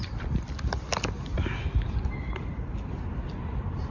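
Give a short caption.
Steady low outdoor rumble with scattered small clicks and scuffs from toddlers' shoes and hands on asphalt as they crouch and pick at small objects on the ground.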